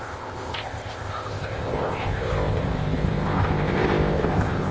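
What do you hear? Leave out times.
Avro Vulcan delta-wing jet bomber flying low overhead.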